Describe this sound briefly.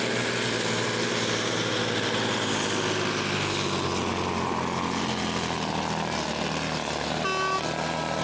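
Iveco truck-pulling truck's diesel engine running flat out under load as it drags the weight sled.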